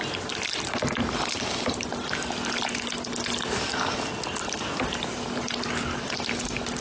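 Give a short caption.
Ladle stirring macaroni soup in a metal pot: irregular clinks and soft liquid sloshes, over a faint steady low hum.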